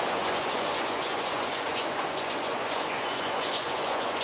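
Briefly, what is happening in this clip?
Steady rainfall, with scattered brief high-pitched pings and tinkles over it.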